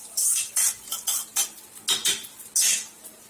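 Metal spoon scraping and clinking against the inside of a stainless-steel Prestige pressure cooker while stirring thick cooked rice-and-lentil pongal, a few strokes a second. The strokes stop about two and a half seconds in.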